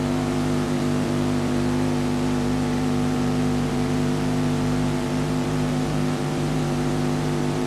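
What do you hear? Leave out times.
Steady electrical mains hum, several tones held together, over an even hiss: the background noise of a silent ciné film transferred to video.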